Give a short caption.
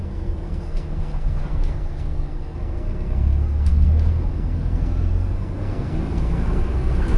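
Interior of an Alexander Dennis Enviro400H series-hybrid double-decker bus on the move: a deep drivetrain drone that swells in several long stretches and eases back in between, with scattered small clicks and rattles from the cabin.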